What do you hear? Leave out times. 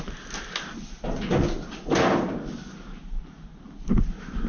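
Irregular knocks, clanks and scuffs of someone climbing a steep metal stair ladder, boots striking the treads and hands or body bumping sheet-metal panels.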